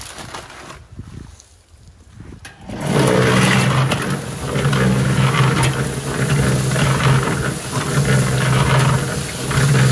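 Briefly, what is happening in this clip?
Handling noise as a paper sack of concrete mix is emptied into the drum.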